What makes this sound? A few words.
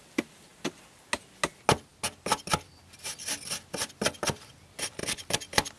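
mattock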